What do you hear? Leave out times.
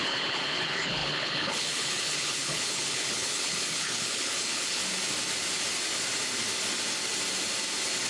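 Manurhin KMX 432 CNC lathe running while machining a brass part: a steady whine of several held tones.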